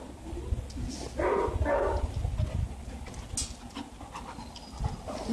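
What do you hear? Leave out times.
Dogs barking in short runs of evenly spaced barks.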